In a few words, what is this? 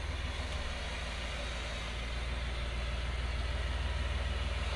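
car engine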